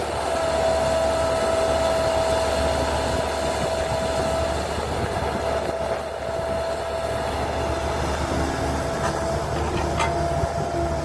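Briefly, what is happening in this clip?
CAT tracked excavator's diesel engine running under load as it works its boom and bucket, with a steady high whine that comes and goes as the arm moves. A few sharp knocks sound over it.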